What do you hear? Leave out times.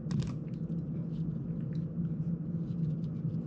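Small clicks and taps of a screwdriver, tiny screws and drone frame parts being handled on a workbench, over a steady low hum.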